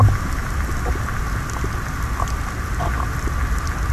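Underwater ambience heard through an action camera's waterproof housing: a steady low rumble and hiss with scattered faint clicks and crackles. A brief muffled rustle right at the start, likely the diver shifting on the bottom.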